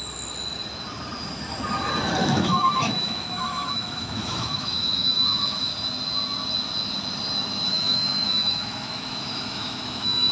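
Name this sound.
truck engine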